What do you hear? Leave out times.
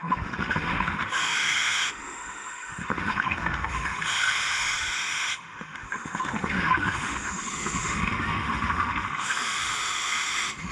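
Scuba diver breathing through a regulator underwater.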